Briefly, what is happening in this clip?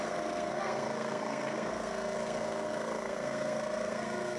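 Small airbrush compressor running with a steady hum while the airbrush sprays tattoo paint through a stencil onto skin.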